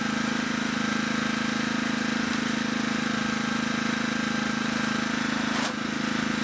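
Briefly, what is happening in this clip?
Road-marking paint spraying over a steady machine hum.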